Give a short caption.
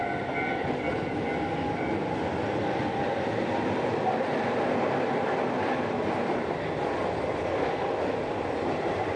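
Hankai Tramway streetcar running on its rails, heard from on board: a steady rumble of wheels on track with occasional clicks.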